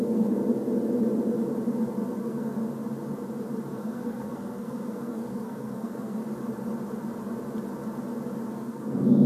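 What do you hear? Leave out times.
Airplane cabin noise, a steady low rumble, heard through Sony WH-1000XM5 headphones with noise cancelling on: it drops sharply.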